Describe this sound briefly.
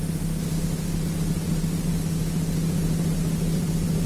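Sling 2 light aircraft's Rotax 912 engine and propeller running steadily in flight: a constant low hum with an even hiss over it, heard in the cockpit.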